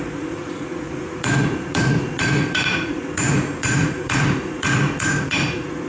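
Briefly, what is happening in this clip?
Hand hammer striking white-hot iron on an anvil to forge-weld a fluxed joint.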